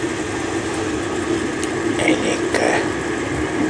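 Steady running rumble of a night express passenger train heard from inside a sleeper compartment, with a few faint clicks and rustles about two to three seconds in.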